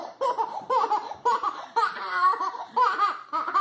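High-pitched laughter: a quick run of short 'ha' syllables, two to three a second, with a longer drawn-out one near the end.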